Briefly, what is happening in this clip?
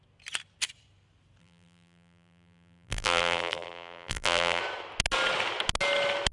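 A few handling clicks.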